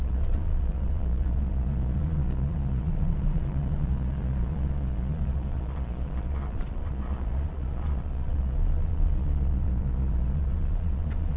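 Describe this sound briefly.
Volvo FH 500 truck's 13-litre straight-six diesel running steadily under way, a continuous low drone with road noise, heard from inside the cab.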